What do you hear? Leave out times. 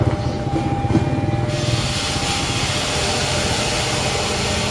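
Diesel locomotive approaching at speed.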